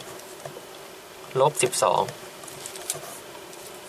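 Pen scratching on paper in faint, short strokes while figures are written, with a brief spoken phrase about one and a half seconds in.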